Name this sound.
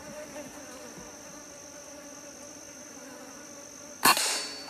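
air rifle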